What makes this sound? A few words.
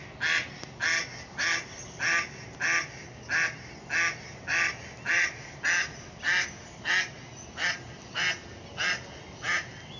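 duck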